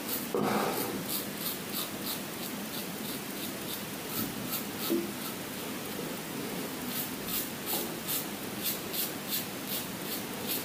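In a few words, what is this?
safety razor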